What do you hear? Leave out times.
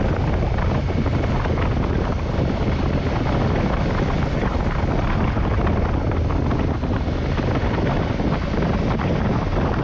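KTM 1190 Adventure's V-twin engine running under way, mixed with steady wind rush over the microphone.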